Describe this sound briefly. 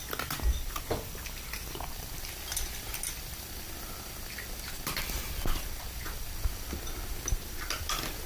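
A cat eating dry kibble from a plate: faint, irregular crunching and clicking as it chews, with a few louder crunches scattered through.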